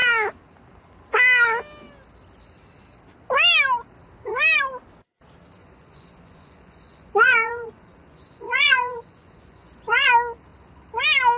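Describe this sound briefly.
Domestic cat meowing over and over, calling for a mate.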